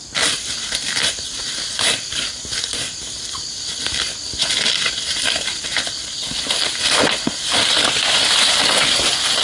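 Weeds and leafy undergrowth rustling and tearing as they are hacked with a machete and pulled up by hand, with irregular crackling strokes starting about half a second in.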